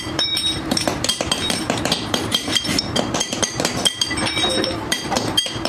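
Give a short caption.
A steady workshop hum with a faint high tone.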